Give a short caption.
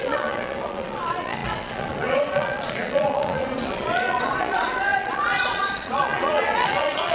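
A basketball dribbled and bouncing on a hardwood gym floor during play, with voices of players and spectators echoing through a large gym.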